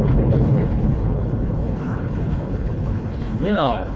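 Boom of a distant explosion at a burning bayside industrial plant: a sudden low rumble that sets in abruptly and rolls on for several seconds, slowly easing.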